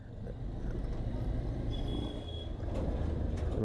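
Steady low rumble of road traffic and a moving vehicle, as heard from a motorcycle riding through traffic. A brief high-pitched tone sounds about two seconds in.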